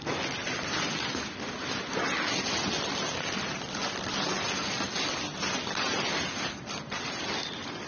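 Clear plastic poly bag crinkling and rustling as a backpack is pulled out of it by hand, with a few sharper crackles.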